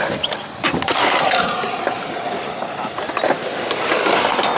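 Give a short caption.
Freestyle kick scooter's hard wheels rolling on a concrete skatepark bowl, the rolling noise swelling and fading as it carves, with many sharp clacks of the scooter hitting the concrete.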